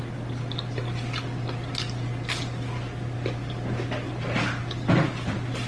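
A person chewing pizza with her mouth closed: soft, scattered mouth clicks over a low, steady hum, with one louder short thump about five seconds in.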